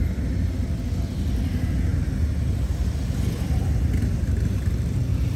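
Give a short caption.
Many police motorcycles riding slowly past one after another, their engines running together in a steady low rumble.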